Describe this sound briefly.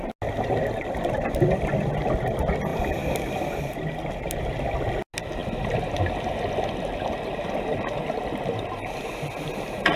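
Scuba diver's breathing heard underwater through a GoPro housing: exhaled bubbles gurgling from the regulator in a steady rush of water noise, cut off sharply for a moment a few times.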